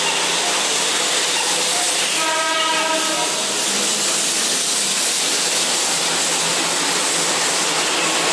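Keihan 2200 series electric train passing through the station at speed, with a loud, steady rush of wheel and running noise. About two and a half seconds in, its horn sounds for about a second.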